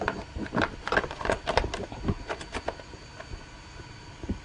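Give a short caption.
Yamaha NMAX plastic radiator cover being handled and fitted by hand over the radiator.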